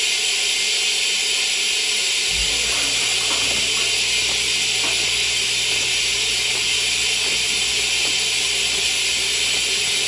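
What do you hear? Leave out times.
High-pressure cutting coolant spraying out through the oil holes of through-coolant reamers in a machining centre: a steady hiss.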